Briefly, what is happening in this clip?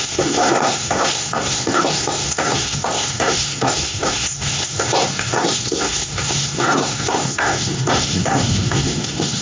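Stirring and scraping dal, dried red chillies and grated coconut around a steel kadai as they roast in a little sizzling oil.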